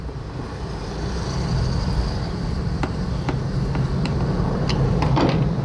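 Low rumble of passing road traffic, with a few light clicks and knocks as the unplugged, freshly reassembled Bosch angle grinder is handled; the loudest knock comes about five seconds in.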